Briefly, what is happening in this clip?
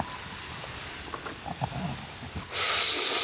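Wooden chopsticks clicking against a metal mess tin while ramen noodles are lifted.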